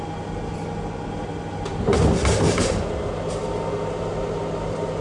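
Skywalker coffee roaster in cooling mode, its fan running with a steady hum. About two seconds in, freshly roasted beans clatter for about a second as the cooling tray is pulled out and handled.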